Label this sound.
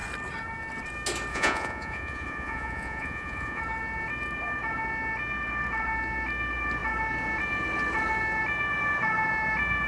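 siren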